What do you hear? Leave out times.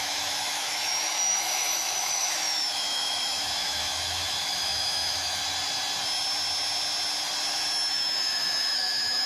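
Magnetic core drill's 1100 W motor running under load, driving a 50 mm broach (annular) cutter into steel plate. It makes a steady whine whose pitch sags a little while the cutter is fed.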